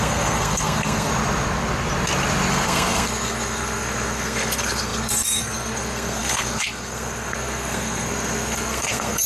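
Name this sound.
wrench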